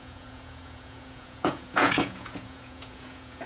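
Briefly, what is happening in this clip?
Scattered clicks and knocks of small hard objects being handled on a workbench: multimeter test probes and the plastic flash housing picked up and set down.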